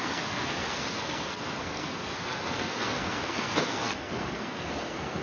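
Ocean surf washing steadily, with wind on the microphone and one brief louder rush about three and a half seconds in.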